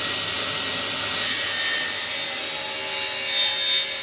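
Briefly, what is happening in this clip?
Table saw running, its blade cutting through thick plywood several times. The high hiss of the cut drops away between passes while the blade spins on.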